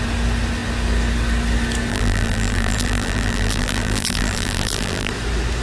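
Steady low rumble and hiss of outdoor background noise, with a faint steady hum that stops about four and a half seconds in and a few light clicks just before.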